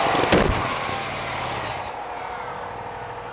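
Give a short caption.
Compound-turbo Cummins diesel pickup under full load on a chassis dyno, with a turbo whistle over the engine note.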